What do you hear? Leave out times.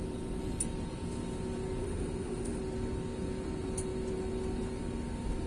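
Jet airliner taxiing after landing, heard from inside the passenger cabin: the engines at taxi idle give a steady low rumble with a constant hum, and a few faint clicks are heard now and then.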